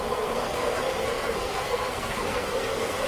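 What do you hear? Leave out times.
1970s Rico Pegaso Transinter toy truck's small motor and gears whirring as it drives across a tiled floor.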